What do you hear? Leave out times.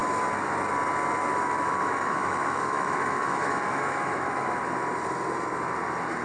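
1969 Polaris Mustang snowmobile's 372 cc JLO two-stroke engine running steadily under way at an even cruising speed, with only slight rises and falls in pitch.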